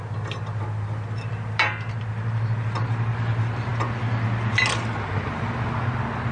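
A few light metallic clinks as new brake pads are worked into the front brake caliper bracket of a van, over a steady low hum.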